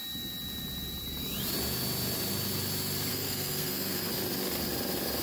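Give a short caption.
DeWalt 20V cordless drill boring a long drill bit through pressure-treated lumber.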